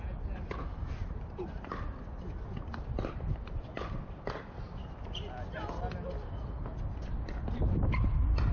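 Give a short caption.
Pickleball rally: repeated sharp pops of paddles striking the plastic ball.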